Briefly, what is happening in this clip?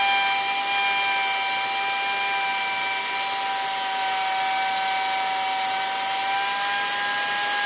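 Electric plunge router running under load as its bit cuts into wooden boards.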